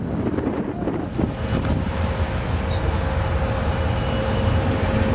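Diesel locomotives of an approaching CSX freight train rumbling, growing slightly louder as the train nears, with a faint steady tone entering about one and a half seconds in.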